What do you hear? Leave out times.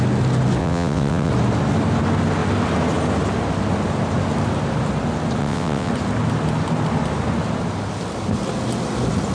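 Strong wind gusting.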